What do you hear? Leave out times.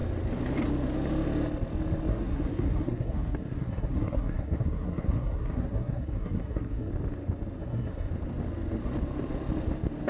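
ATV engine running steadily as the four-wheeler rides along a dirt trail.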